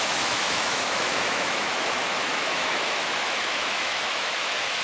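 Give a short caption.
Surf breaking and washing up on a sandy beach, a steady rush of noise.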